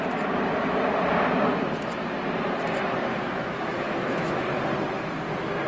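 Airbus A380 on landing approach with its gear down, the jet noise of its four Engine Alliance GP7200 turbofans passing overhead: a steady rushing rumble with a faint hum in it, loudest about one and a half seconds in and then easing slightly as it moves away.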